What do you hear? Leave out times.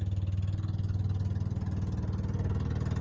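Outrigger bangka boat's engine running steadily under way, with wind and water rushing past.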